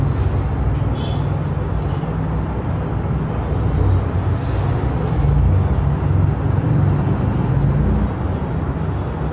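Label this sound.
rumble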